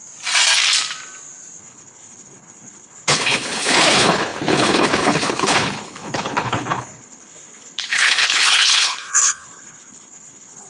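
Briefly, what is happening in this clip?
Metal shovel scraping into a pickup bed of crushed gravel and flinging it out.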